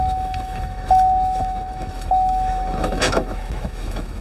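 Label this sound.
car chime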